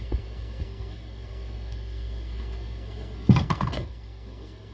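Handling noise from a handheld phone: a short cluster of knocks and rustling about three and a half seconds in, over a steady low hum, with a single faint knock near the start.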